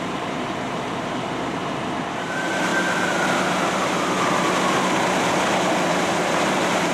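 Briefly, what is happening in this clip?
Pierce Arrow XT fire engine responding under siren: the siren wails down in falling pitch sweeps over the steady noise of the truck's engine and traffic.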